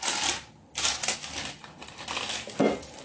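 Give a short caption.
Plastic packaging wrap crinkling in several short bursts.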